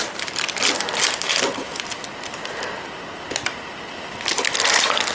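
Light paper crinkling and small handling clicks as a paper-wrapped pack of firecrackers is turned over in the hands, in two bouts with a quieter stretch in the middle.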